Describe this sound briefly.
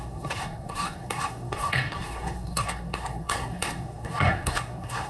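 A metal spoon scraping and tapping inside a pan, knocking fried mustard seeds and dal out into a stainless-steel bowl: a string of light clinks and scrapes.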